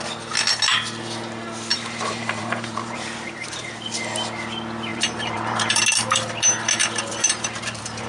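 Light metallic clinks and taps of bolts and a metal plate being handled and started by hand in an engine bay. They come scattered: a couple early, then a busier cluster just past the middle, all over a steady low hum.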